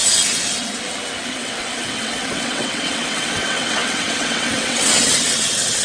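Wood lathe turning, a cutting tool scraping the spinning wood; the cutting noise is louder at the start and again from about five seconds in.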